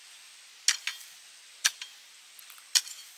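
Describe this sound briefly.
Chopping.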